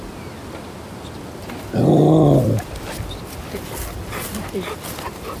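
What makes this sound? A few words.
dog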